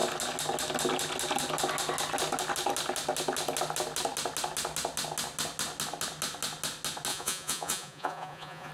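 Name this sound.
spoon and strainer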